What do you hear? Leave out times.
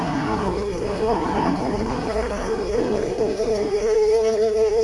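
Container ship machinery running: a steady low rumble under a constant mid-pitched whine.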